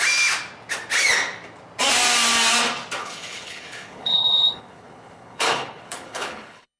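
Signode BXT2 battery-powered strapping tool tensioning and welding a plastic strap. It makes short bursts of motor whir, a loud buzz lasting under a second, a single short high beep, then a few sharp clacks near the end.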